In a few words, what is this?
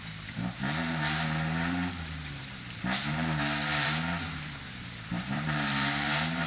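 truck engine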